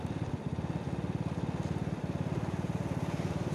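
Small motorcycle engine running steadily at low riding speed, heard from the rider's seat, with rapid, even firing pulses.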